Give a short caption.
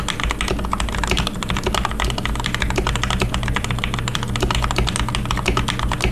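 Fast, continuous typing on a Womier K87 mechanical keyboard with Gateron Brown switches.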